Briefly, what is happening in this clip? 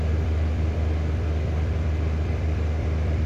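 Lanson 200 mm exhaust fan running steadily with its cover removed: a steady low motor hum with several even tones above it and a hiss of moving air.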